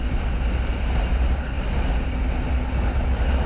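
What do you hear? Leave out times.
A snowmobile running at speed across the ice, its engine and track noise mixed with heavy wind rumble on the microphone.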